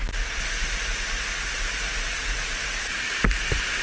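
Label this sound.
water splashing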